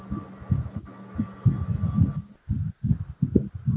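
Stylus writing on a pen tablet, picked up as many irregular low thumps and knocks, several a second, over a faint steady hum.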